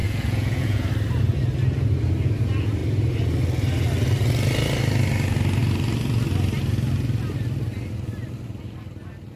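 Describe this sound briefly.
A motor vehicle engine running steadily with a low hum, with indistinct voices over it.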